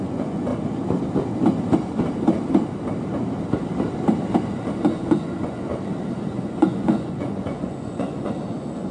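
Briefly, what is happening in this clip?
Nine-car E257 series electric train being hauled past by an EF81 electric locomotive, its wheels clacking over the rail joints in repeated clusters over a steady rolling rumble.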